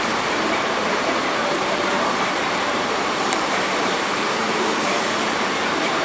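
Steady din of diesel buses idling and manoeuvring around a crowded fuel station, an even noise with no single event standing out.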